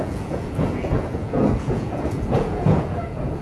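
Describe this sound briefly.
A train heard from inside the passenger car: a steady low rumble with irregular clicks and knocks as the wheels cross rail joints.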